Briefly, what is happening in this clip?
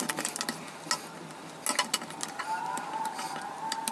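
Light clicks and taps of wooden ice-cream sticks being marked with a pencil and cut with scissors.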